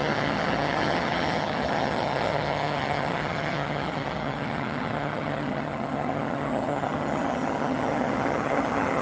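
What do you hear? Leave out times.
A CRJ-900 regional jet's two rear-mounted GE CF34 turbofans on final approach: a continuous jet rush with a thin high whine on top and slowly sweeping tones.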